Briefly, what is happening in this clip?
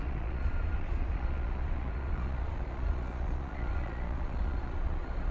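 Street traffic noise with a steady low rumble.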